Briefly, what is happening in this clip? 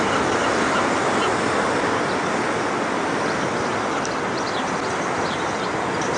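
Steady wash of ocean surf and wind.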